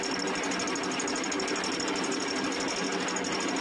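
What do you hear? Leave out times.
Archdale vertical milling machine running.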